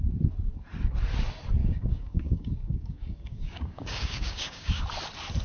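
Wind buffeting and rubbing on a body-worn camera microphone, an irregular low rumble, with a faint hiss coming in about four seconds in.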